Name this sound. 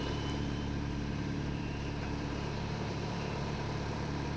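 skidder engine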